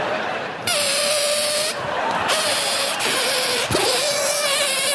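A rubber balloon squealing as air is let out through its stretched neck: a rushing hiss under a steady squeal, broken off and restarted twice, and warbling near the end.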